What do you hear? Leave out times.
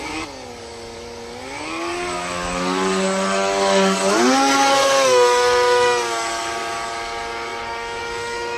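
Radio-controlled depron model airplane flying overhead, its motor and propeller giving a steady whine.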